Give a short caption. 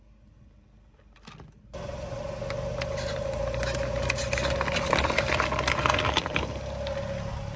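Car tyre crushing plastic toys and drink cans on asphalt: a series of sharp cracks and crunches.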